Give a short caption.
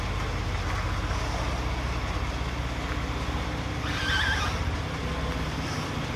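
Chevy Silverado 1500 pickup engine running at low speed as the truck drives slowly forward.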